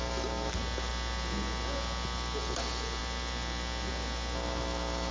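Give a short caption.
Steady electrical mains hum in the microphone and sound system, with three faint clicks.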